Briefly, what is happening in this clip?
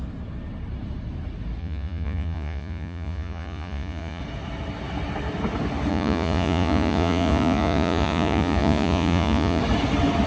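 Electric passenger train running on the rails.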